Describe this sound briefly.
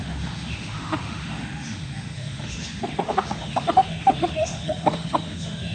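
A free-range flock of Rhode Island Red, native and Australorp chickens clucking.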